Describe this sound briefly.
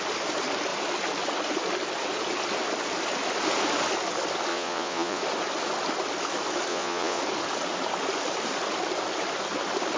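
Shallow rocky stream rushing over boulders and small cascades: a steady, even rush of water with a few brief louder gushes.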